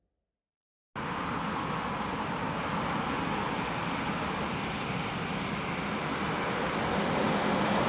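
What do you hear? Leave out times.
Shinkansen bullet train running past at a distance.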